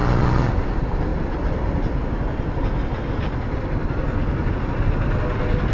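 Motorcycle riding along at road speed, its engine humming low under a steady rush of wind noise on the rider's microphone.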